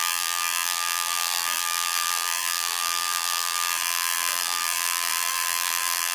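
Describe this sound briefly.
Power drill spinning an electric motor's armature in its chuck while a flat metal blade is held against the armature: a steady high whine over the hiss of metal scraping.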